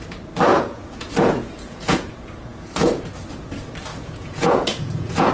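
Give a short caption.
Kitchen knife slicing green onions on a plastic cutting board.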